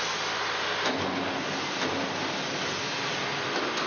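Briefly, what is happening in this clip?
Steady, loud machinery noise with a low rumble that shifts in pitch, and scattered clinks and knocks.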